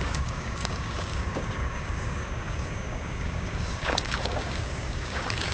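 Low wind rumble on the microphone over water moving around a small boat, with a few faint clicks.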